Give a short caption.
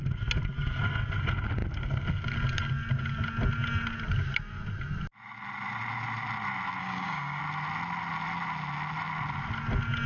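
Ski-Doo XP snowmobile engine running hard under load while towing a 600-pound fish hut over snow. The engine note wavers a little in pitch.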